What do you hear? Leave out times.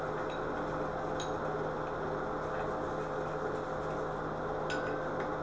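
Steady hum and rush of a ventilation fan, with a few faint clicks and taps from handling the vanity light fixture overhead.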